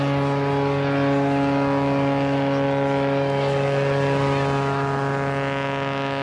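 Oracle Challenger III aerobatic biplane's piston engine and propeller running at a steady pitch, a continuous even drone.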